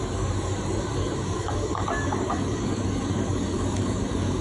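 Steady background hiss with a few light clicks and taps, the clearest about two seconds in and another near the end.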